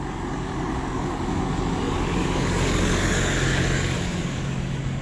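A road vehicle passing close by: its tyre and engine noise swells to its loudest about three seconds in, then fades, over a low steady engine hum.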